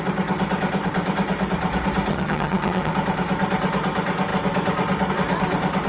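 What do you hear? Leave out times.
Mush cutter grain machine running steadily: a continuous motor-driven drone with a strong low hum, unchanging throughout as it processes grain.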